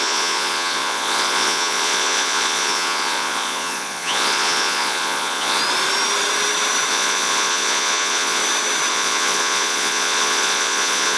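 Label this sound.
electric drill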